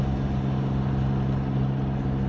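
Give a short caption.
Ride-on rice transplanter's engine running steadily as the machine plants seedlings, an even, unchanging hum.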